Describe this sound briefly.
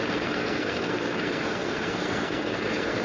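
The cruise ship Guntû's engines running as it sails past: a steady low hum with a few level tones that slowly fades as the ship moves away.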